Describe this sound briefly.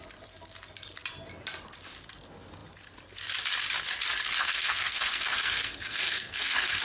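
Roasted multani mitti (fuller's earth) chips handled in a round steel tub: a light rustle of the dry pieces.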